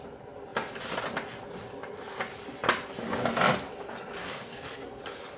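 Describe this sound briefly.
A sheet of origami paper rustling and crinkling as hands fold it and press the creases, in irregular crackles and short scrapes.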